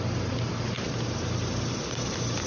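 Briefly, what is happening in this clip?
A deck of tarot cards being handled and shuffled, with a few light clicks and taps of cards and long fingernails.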